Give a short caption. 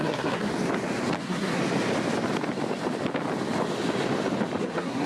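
Norfolk Southern diesel freight locomotive's air horn blowing for a grade crossing.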